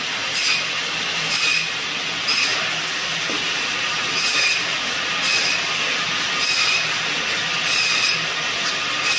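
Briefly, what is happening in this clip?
Biro Model 55 meat band saw running steadily while bone-in pork loin is pushed through its blade, cutting thin chops.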